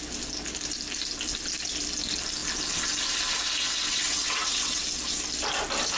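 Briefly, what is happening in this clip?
Starch-coated milkweed seedpods deep-frying in a pot of hot oil: a steady, crackling sizzle.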